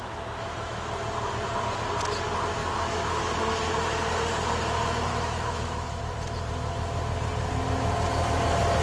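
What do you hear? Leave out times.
ČD class 749 'Bardotka' diesel locomotive with a six-cylinder engine pulling away with a loud, low engine rumble.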